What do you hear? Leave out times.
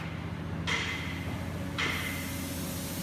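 Automatic spray-painting line for concrete roof tiles running with a steady machine hum.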